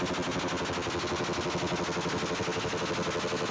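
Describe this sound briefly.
Modified Suzuki underbone motorcycle engine revved hard and held at high revs, a very loud, rapid rattling exhaust.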